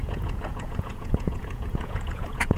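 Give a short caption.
An engine running steadily, with a low rumble and a fast, even ticking, and a few sharp clicks scattered through it.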